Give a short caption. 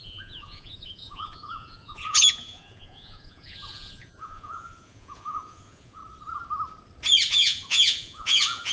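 Parrots calling.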